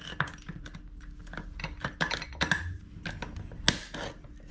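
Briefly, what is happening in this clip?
Irregular clicks, taps and scrapes of a utensil working at a container of cajeta to get it open.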